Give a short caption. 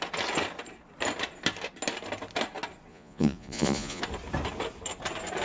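Handling noise of salvaged tableware and packaging: metal cutlery clinking against a tray, and cardboard boxes and plastic wrap rustling and scraping, with frequent irregular knocks and clatters.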